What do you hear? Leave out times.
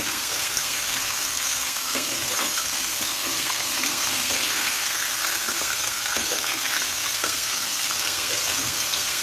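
Floured horse mackerel (carapaus) frying in hot olive oil in a frying pan, a steady sizzle, with scattered light clicks of metal tongs against the pan as the fried fish are lifted out.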